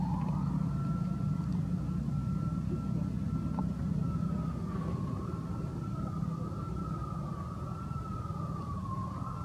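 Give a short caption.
A distant siren wailing.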